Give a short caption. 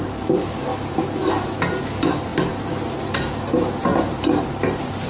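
Wooden spoon stirring onion and garlic frying in oil in a pot, with irregular knocks and scrapes of the spoon against the pot over a steady sizzle.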